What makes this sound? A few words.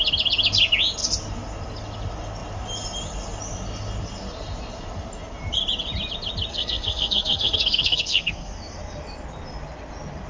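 bird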